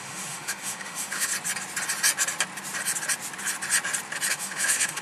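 Felt-tip pen writing on paper: a run of quick, light scratching strokes as a line of handwriting is written out.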